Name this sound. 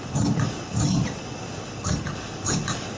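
scissors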